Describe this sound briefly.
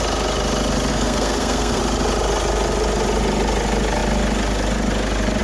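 2007 Kia Sportage's 2.7-litre V6 petrol engine idling steadily, heard with the hood open.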